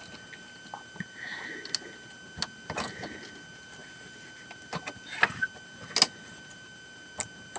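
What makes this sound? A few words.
Lego pieces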